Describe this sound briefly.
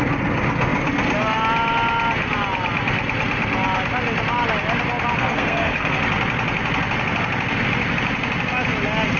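A boat's engine running steadily under way, loud and unbroken, with people's voices over it now and then.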